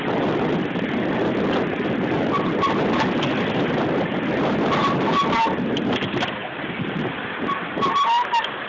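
Street traffic heard from a moving vehicle, with loud wind buffeting the microphone; the rush eases a little after about six seconds. A few short, high two-note beeps cut through it, around three seconds in, again near the middle and near the end.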